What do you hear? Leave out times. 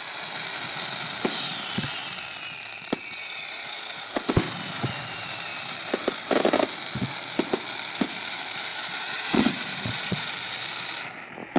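Fireworks display.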